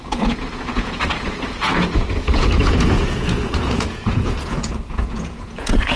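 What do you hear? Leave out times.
Mountain bike rolling over a rocky, gravelly trail, heard from a handlebar-mounted camera. The tyres crunch over stones and the bike rattles and clicks with each bump.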